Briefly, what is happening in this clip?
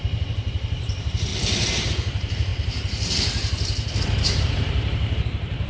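Street traffic.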